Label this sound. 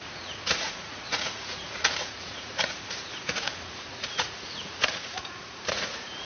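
hoe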